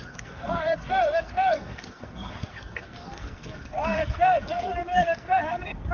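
Men's short shouted calls, repeated in quick succession: a few about a second in, then a faster run from about four seconds in, the words unclear.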